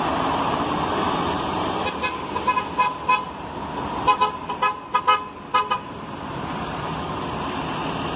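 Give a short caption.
City transit buses running and moving along the street.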